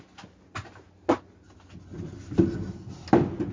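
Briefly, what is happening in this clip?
Wooden knocks and clatter from a hinged, wire-mesh-topped wooden potting bench being handled. Light clicks come first.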